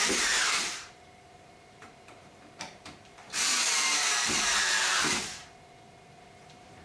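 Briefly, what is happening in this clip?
Cordless drill-driver driving screws to mount a magnetic knife strip.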